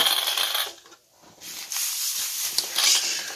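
Crinkling and rustling of a clear plastic bag holding an instruction manual as it is handled, in two stretches with a short pause about a second in.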